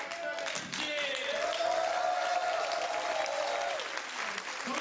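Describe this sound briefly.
Audience applauding steadily in a large hall, with voices calling out over the clapping at several points.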